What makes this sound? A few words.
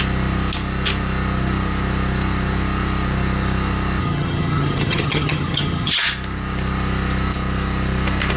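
nail gun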